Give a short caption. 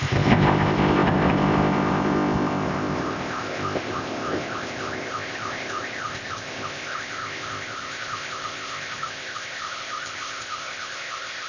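Heavy rain falling steadily in a thunderstorm.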